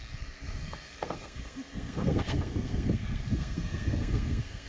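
Electric pet clippers running as they shave a long-haired cat's coat, the sound rising and falling unevenly as the blade moves through the fur.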